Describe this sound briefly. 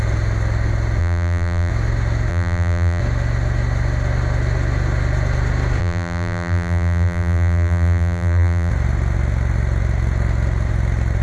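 Triumph Bonneville T120's parallel-twin engine running under way at low road speed.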